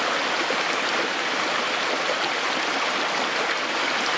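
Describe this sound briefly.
Shallow rocky stream rushing steadily over and between stones in small cascades, with a few faint knocks.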